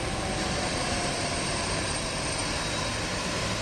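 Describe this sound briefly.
Boeing 767-300's jet engines running as it taxis past.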